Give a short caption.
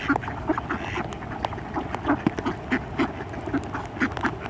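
Flock of mallards quacking, many short calls overlapping without a break.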